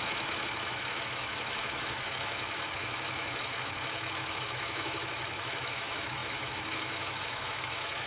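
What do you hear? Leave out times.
Drill press spinning a StewMac Safe-T-Planer disc cutter over a wooden block: a steady motor whir with a hiss.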